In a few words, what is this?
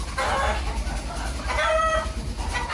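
chicken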